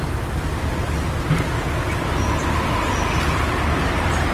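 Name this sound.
golf putt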